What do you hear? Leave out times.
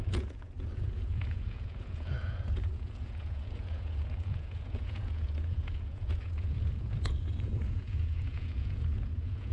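Wind buffeting the microphone of a camera on a mountain bike riding a dirt trail, a steady low rumble.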